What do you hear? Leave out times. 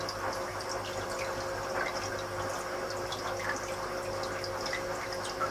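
Aquarium water running steadily with small bubbly crackles, over a steady motor hum.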